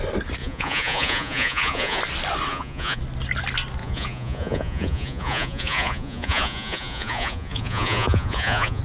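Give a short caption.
Water splashing and trickling as a flat stone grinding slab (pata) is washed by hand, with many short knocks and clatters.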